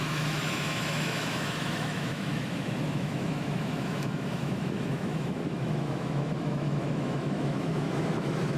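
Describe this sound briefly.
Diesel generator in a train's power van running steadily: a constant low hum over engine noise.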